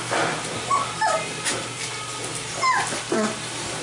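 Rhodesian Ridgeback puppies whimpering and yipping at play, with short cries that fall in pitch: two about a second in and two more near the end, the last sliding down low.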